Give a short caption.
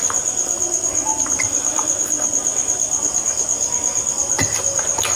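A cricket trilling steadily on one high pitch, with scattered soft clicks and smacks of eating by hand: fingers mixing rice and vegetables on a steel plate, and chewing.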